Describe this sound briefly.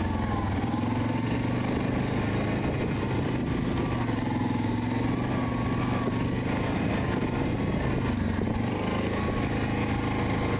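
Yamaha Grizzly 700 ATV's single-cylinder engine running steadily while riding a trail, its pitch easing up and down a little with the throttle.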